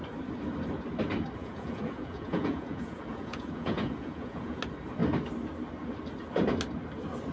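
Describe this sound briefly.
A local diesel railcar running at speed, heard from inside the passenger cabin.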